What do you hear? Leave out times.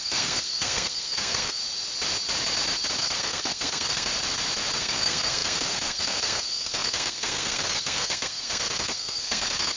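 Gravity-feed spray gun hissing as compressed air atomises paint.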